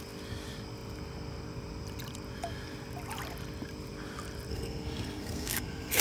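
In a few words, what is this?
fish splash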